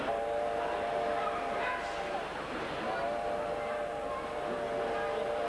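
Model railway diesel locomotive horn sound, a chord of several steady tones blown twice, each blast about two seconds long, over the chatter of a crowded hall.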